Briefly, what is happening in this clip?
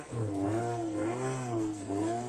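Off-road 4x4 jeep's engine revving hard while climbing a steep dirt slope. The engine note holds high.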